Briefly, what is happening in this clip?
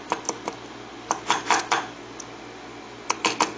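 Small metal lock parts and tools clinking and tapping against each other in three short clusters of quick clicks.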